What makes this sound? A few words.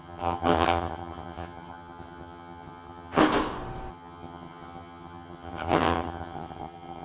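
ratchet wrench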